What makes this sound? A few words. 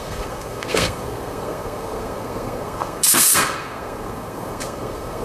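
air gun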